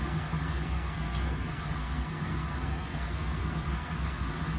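A steady low rumble of background machinery, with a faint click about one and a half seconds in.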